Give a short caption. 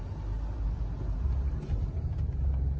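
Chevrolet car's engine and road rumble heard from inside the cabin as it pulls away, a steady low rumble that grows slightly louder.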